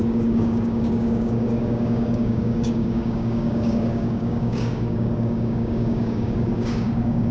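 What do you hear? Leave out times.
Steady drone of industrial machinery, a constant low hum, with scattered light clicks and a few sharper knocks.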